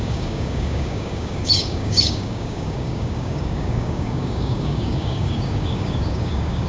berlin, bergmannstraße: dreifaltigkeitskirchhof II - the city, the country & me: holy trinity graveyard II
cemetery ambience, birds
the city, the country & me: april 24, 2011
Berlin, Germany, 24 April 2011